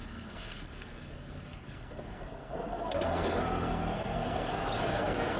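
Gas wok burner running under a wok while fried rice and vegetables are stir-fried: about two and a half seconds in, the burner's roar and the sizzling get much louder as the flame comes up under the freshly added vegetables, with the metal ladle clinking and scraping against the wok several times.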